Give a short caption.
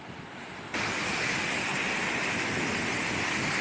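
Ocean surf.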